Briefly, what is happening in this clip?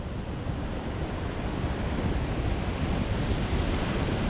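Small, choppy ocean surf breaking steadily on the beach, with an onshore wind buffeting the microphone.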